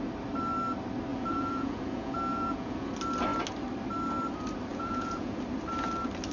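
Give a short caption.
Wheeled forestry harvester running under load as its head handles a log, its diesel engine and hydraulics giving a steady rumble.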